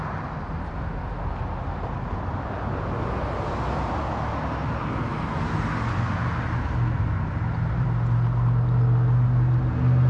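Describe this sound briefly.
Road traffic going past on the street: tyre noise swelling and fading.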